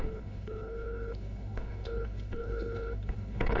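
Telephone line tone heard over the handset, sounding short-long twice (a brief beep, then a longer one), the cadence of an Italian dial tone after the line goes dead. A few faint clicks fall between the tones.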